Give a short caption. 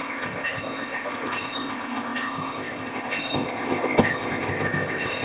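Lionel Lionchief Plus 2.0 O gauge model steam locomotive running slowly.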